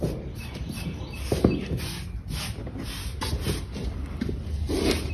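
Rapid rubbing and scraping strokes of a grooming tool on a shedding horse's coat, with a few soft knocks.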